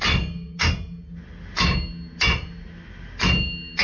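Hammer blows on a steel chisel as the propeller-shaft coupling is chiselled, six blows in pairs each ending in a brief metallic ring, over a low steady hum.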